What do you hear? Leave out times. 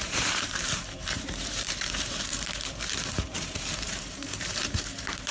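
Plastic bubble wrap crinkling and crackling irregularly as a lightsaber sleeve is pulled out of it by hand.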